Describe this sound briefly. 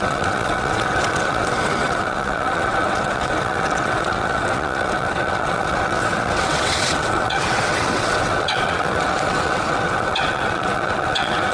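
Steady outdoor background hum and hiss.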